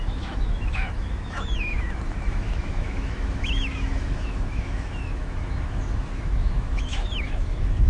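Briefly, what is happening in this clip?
Birds chirping.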